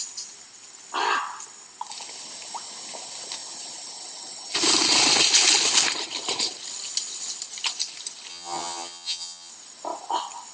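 A loud burst of wing flapping about four and a half seconds in, lasting under two seconds, typical of a wood pigeon clattering up into flight. It is followed near the end by several short animal calls, and there is one more call about half a second in.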